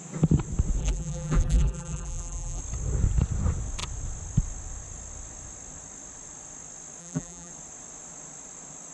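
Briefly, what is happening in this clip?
Insects buzzing in a steady high drone throughout.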